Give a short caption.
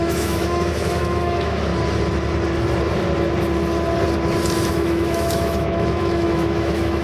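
Case CX160 excavator's diesel engine and hydraulics running under load while digging, heard from inside the cab: a loud, steady drone with a steady whine over it. A few faint short clicks now and then.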